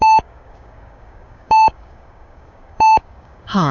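Hospital heart monitor beeping three times, evenly, about a second and a half apart. Each beep is short and single-pitched, over a faint steady hiss of room tone.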